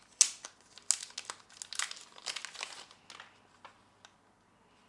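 Packaging crinkling and rustling as the battery set is unwrapped by hand, a run of sharp crackles that dies away after about three and a half seconds.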